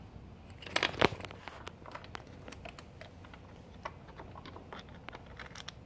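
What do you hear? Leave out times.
Scattered light clicks and taps of a metal clutch slave guard and its bolts being handled and fitted by hand on a dirt bike's engine case.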